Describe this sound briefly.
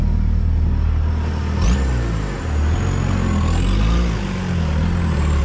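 Off-road 4x4's engine running under load, its pitch rising and falling as it is worked over rough ground, with a thin high whine rising and falling alongside.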